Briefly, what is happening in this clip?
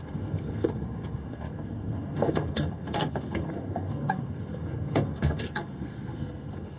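Sharp metallic clicks and knocks from hands working on a car's rear brake caliper and its cable fitting.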